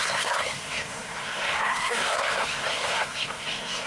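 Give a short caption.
Small lake waves lapping and splashing against shoreline rocks.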